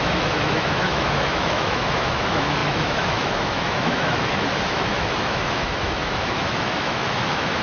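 A steady, even rushing noise with no distinct sounds in it.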